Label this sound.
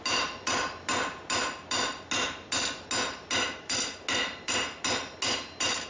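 hammer on anvil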